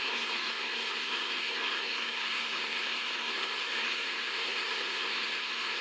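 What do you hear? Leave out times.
Nutribullet blender motor running steadily at full speed, puréeing a liquid salsa of boiled tomatillos and chiles.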